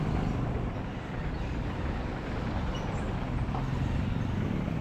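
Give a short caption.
Car driving on a road: a steady rumble of engine and tyre noise.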